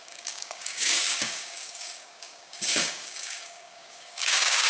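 Plastic grocery bags and meat packaging rustling and crinkling as they are handled, in several bursts, the longest and loudest near the end. A couple of light knocks come as packages are set down.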